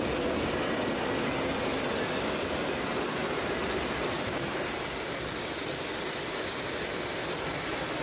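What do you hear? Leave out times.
Three-rail O-gauge model trains running: a steady, loud rumble and rattle of wheels and motors on the metal track.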